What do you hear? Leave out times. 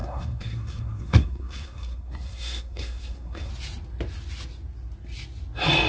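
Bread dough being kneaded and pressed by hand on a floured plastic cutting mat: soft rubbing and pressing with scattered knocks.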